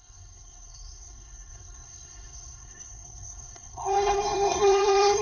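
Indian Railways electric locomotive horn from an approaching train, sounding once about three and a half seconds in: a loud held chord of several tones lasting about a second and a half, then cutting off. Before it there is only faint background with a steady high-pitched whine.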